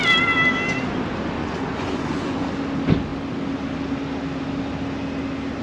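A domestic cat gives one short meow, steady in pitch, just after the start. About three seconds in there is a single sharp click, over a steady low hum.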